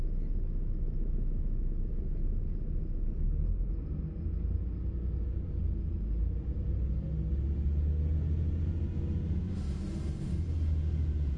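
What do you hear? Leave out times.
LiAZ-5292.22 city bus's diesel engine running under way, heard from inside the passenger cabin as a loud low drone that shifts in pitch as the bus speeds up and changes gear.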